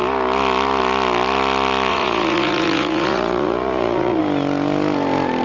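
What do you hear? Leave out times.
Enduro dirt-bike engine revving hard under load on a steep hill climb, its pitch rising and falling with the throttle.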